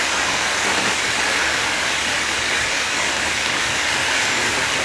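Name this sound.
pressure washer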